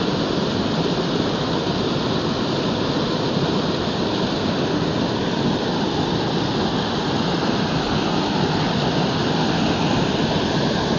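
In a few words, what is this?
waterfall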